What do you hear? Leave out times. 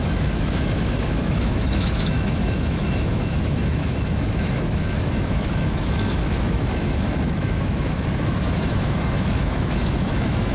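Empty coal hopper cars of a freight train rolling past close by: a steady low rumble with the clatter of wheels over the rail joints.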